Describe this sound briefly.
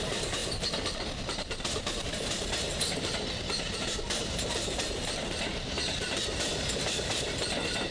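An NJ Transit double-deck Multilevel commuter train passing close by at speed, with steady loud rail and wheel noise from the coaches.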